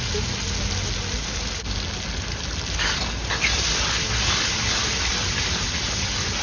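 Curry paste sizzling in hot oil with onion and garlic in a karahi, stirred with a spoon, growing a little louder about halfway through. This is the 'choking' of the curry: frying the paste in the oil to bring out the flavour of the spices.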